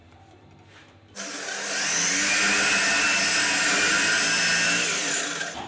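Total electric hand drill starts about a second in, runs at speed with a steady high whine for about four seconds, then winds down.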